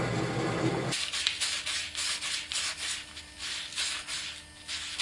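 Hand-sanding a wooden stake with a piece of sandpaper: quick back-and-forth rubbing strokes, about three a second. A louder steady noise at the start cuts off suddenly about a second in.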